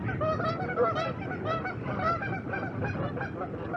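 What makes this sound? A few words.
waterfowl flock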